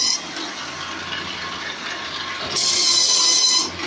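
Bamboo toothpick-processing machine running with a steady motor hum, broken by two loud stretches of high hissing rasp as bamboo sticks pass through its rollers. The first dies away about half a second in; the second starts nearly three seconds in and lasts a little over a second.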